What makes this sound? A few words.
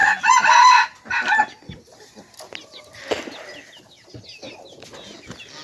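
rooster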